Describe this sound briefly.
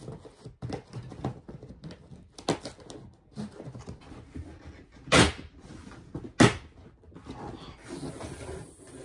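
A cardboard shipping box being opened by hand: flaps pulled and torn, cardboard scraping and rustling, with irregular sharp knocks and thuds throughout, a few of them much louder.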